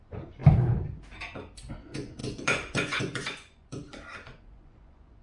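A knock on the table about half a second in, then a knife and fork clinking and scraping against a dinner plate for about three seconds as food is cut.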